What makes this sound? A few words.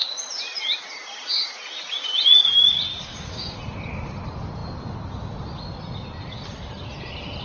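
bird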